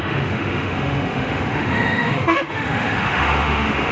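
Busy road traffic running steadily, with a vehicle horn tooting.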